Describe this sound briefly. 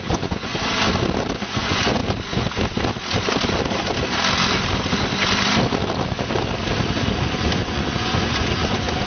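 Wind buffeting the microphone over the running engine of a motorcycle with a sidecar, riding steadily along a rough gravel track.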